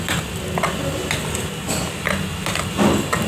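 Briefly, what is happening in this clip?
Metal spoon clinking and scraping against a glass bowl while stirring a wet flour batter.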